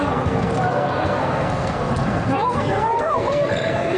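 Basketball game sounds on a court: a basketball bouncing amid players' voices shouting and calling, with wavy squealing sounds in the second half as play gets going.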